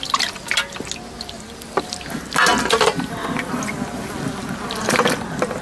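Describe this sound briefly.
Stone roller crushing whole coriander, cumin seeds and dried red chillies on a flat grinding stone.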